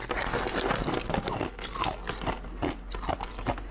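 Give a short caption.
Biting and chewing a block of frozen green ice set with basil seeds, with dense sharp cracks and crunches all the way through.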